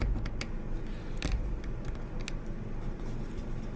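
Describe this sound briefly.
Small clicks and taps of a hex key and fingers working a screw into a 3D-printed plastic housing.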